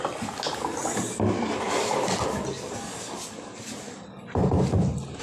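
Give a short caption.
Eating by hand from a plate of rice and leafy green salad: fingers working through the leaves with a crisp rustle and crunch, and a few sharp knocks against the plate.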